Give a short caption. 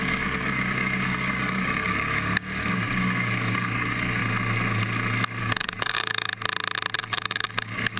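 KTM trail motorcycle engine running under way on a dirt track, its pitch rising and falling in steps as the rider accelerates, backs off and changes gear.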